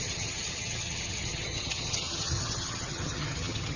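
Sliced green peppers, onions and mushrooms frying in an electric skillet: a steady sizzle.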